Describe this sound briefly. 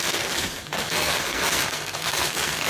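Clear cellophane wrap crinkling and rustling as it is gathered by hand into pleats around a hamper basket, with a couple of brief lulls.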